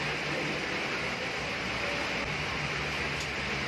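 Steady whooshing room noise with a faint low hum throughout, like an air conditioner or fan running.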